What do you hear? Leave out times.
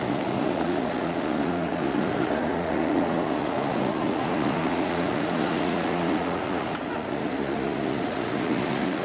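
Zeppelin NT airship's propellers and piston engines running steadily close overhead.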